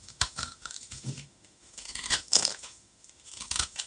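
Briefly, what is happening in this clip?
Dry, crunchy bar soap being cut and crumbled, giving bursts of crackling crunches with short pauses between them.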